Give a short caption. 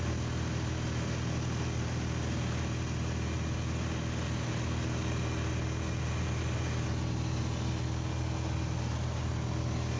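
Steady drone of a light single-engine airplane's piston engine and propeller, heard inside the cabin in flight.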